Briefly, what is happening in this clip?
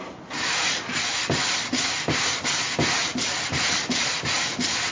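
A hand plane shaving a wooden box made of laminated softwood.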